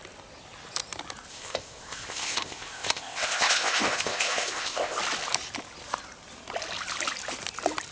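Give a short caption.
Hooked channel catfish splashing and thrashing in shallow water at the bank as it is reeled in and landed. There are three spells of splashing.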